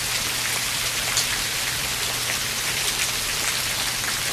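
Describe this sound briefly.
Steady rain falling, with many single drops ticking sharply close by, over a faint steady low hum.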